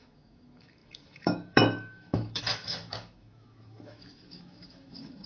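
A metal spoon clinking and scraping against a ceramic bowl while stirring flour and water into a coating batter. There are a few sharp clinks about one and a half seconds in, the loudest ringing briefly, then a quick run of clicks that fades to soft scraping.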